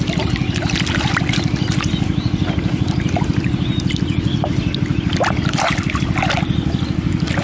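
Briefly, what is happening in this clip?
A small engine drones steadily at a low pitch with an even pulse throughout, with water trickling. A few short sharp sounds stand out over it.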